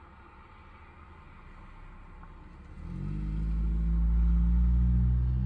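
A motor vehicle's engine: a low, steady engine note that comes up sharply about two and a half seconds in and stays loud, heard from inside a parked car.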